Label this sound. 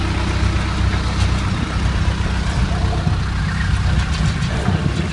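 engine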